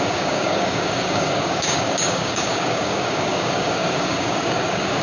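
An egg being cracked: three quick sharp taps of a metal spoon against the eggshell, a little under two seconds in, over a steady background hiss.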